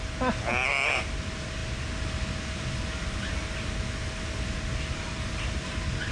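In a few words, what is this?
bird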